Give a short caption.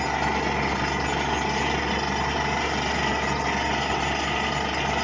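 Truck-mounted borewell drilling rig running steadily: a loud, continuous mechanical rattle as it drills and flushes muddy water and rock cuttings up out of the bore.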